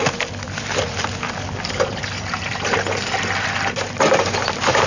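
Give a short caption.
Tomatoes being handled and set into the metal bowl of a small weighing scale: soft rustling and light knocks.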